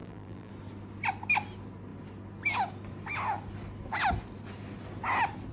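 Asian small-clawed otter squeaking: about eight short, high calls, each falling in pitch, starting about half a second in. A loud thump near the end.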